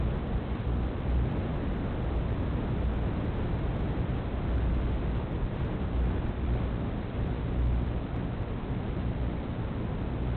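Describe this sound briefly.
Loud steady hiss of static from an analog FPV video link's audio, with a low hum that swells and fades.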